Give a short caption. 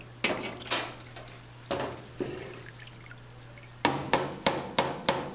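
Croquettes deep-frying in hot oil in a commercial steel fryer, sizzling steadily over a low hum. A wire mesh skimmer basket knocks and clanks against the fryer's steel many times, sometimes in quick runs of five or six knocks, as the fried croquettes are lifted out.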